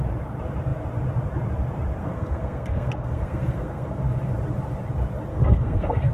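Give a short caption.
Interior noise of a moving car: a steady low rumble of engine and tyres heard inside the cabin.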